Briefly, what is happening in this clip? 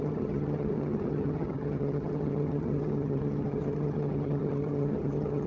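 Steady cabin noise aboard a Bombardier CS100 (Airbus A220-100) in flight: a low, even rush of airflow and engine noise from the Pratt & Whitney PW1500G geared turbofans, heard from a window seat over the wing.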